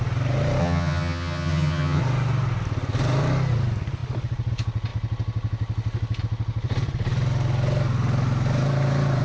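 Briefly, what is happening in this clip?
Honda Rancher 420 ATV's single-cylinder four-stroke engine running loud and steady while being ridden, the revs rising and falling with the throttle.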